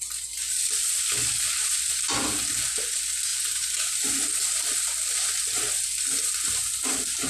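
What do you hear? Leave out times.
Eggs frying in hot oil in a stainless steel wok, sizzling steadily, with scrapes and taps of a spatula turning them against the pan.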